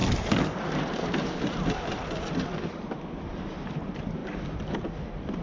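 Water rushing and splashing along the hull and outrigger floats of a Hobie Tandem Island sailing kayak under sail through chop, with wind buffeting the microphone. The spray hiss eases a little about halfway through.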